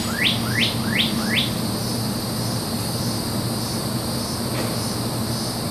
Suffex Green Ln NW, Atlanta, GA, USA - A Summer Evening w/ Cicadas
The sound of a typical summer evening near Atlanta, GA. Aside from the typical neighborhood sounds captured in previous recordings, the cicada chorus is particularly prominent around the evening and twilight hours. They start every day at about 5:30 or 6:00 (perhaps even earlier), and they continue their chorus until nightfall (at which time we get a distinctly different chorus consisting of various nocturnal insects). These are annual cicadas, meaning we hear them every single year, and are thus distinct from the 17-year cicadas being heard in other places in the country.
Georgia, United States, 28 June 2021